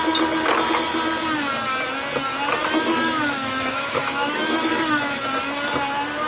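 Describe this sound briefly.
Electric meat slicer's motor running with a steady hum.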